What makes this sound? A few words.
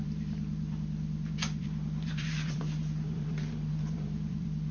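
hum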